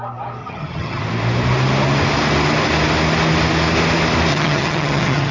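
Lasko B20304 box fan running: a loud rush of air over a low motor hum swells up about a second in, holds, then fades back near the end.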